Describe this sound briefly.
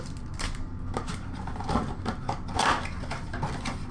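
Cardboard hockey card boxes being torn open and the wrapped card packs inside handled, with irregular tearing, crinkling and rustling and a few sharp ticks.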